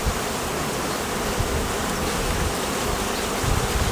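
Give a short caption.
Honeybees buzzing.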